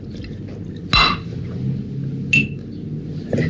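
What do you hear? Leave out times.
Drinking glasses clinking and knocking.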